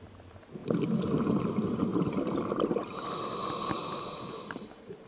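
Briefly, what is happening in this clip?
A scuba diver breathing through a full face mask's regulator underwater: a hissing inhale.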